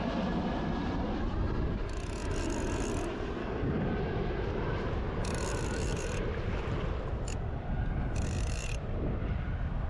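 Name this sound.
engine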